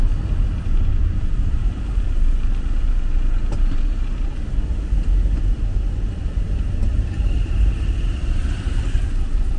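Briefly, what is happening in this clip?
City street ambience.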